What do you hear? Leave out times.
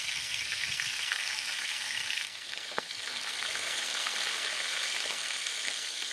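Whole fish frying in hot oil in a steel wok.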